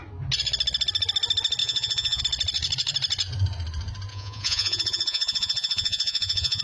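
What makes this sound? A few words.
woodpecker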